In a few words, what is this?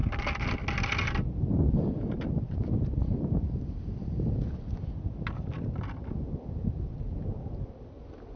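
pouring gravel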